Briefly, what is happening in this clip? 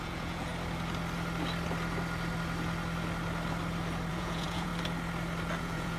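John Deere 450G LT crawler dozer's diesel engine idling steadily.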